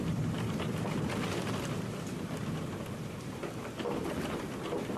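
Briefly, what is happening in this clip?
Thunderstorm heard through a closed window.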